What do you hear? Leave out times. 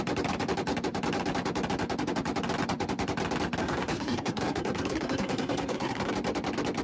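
Car engine held against a two-step launch-control rev limiter.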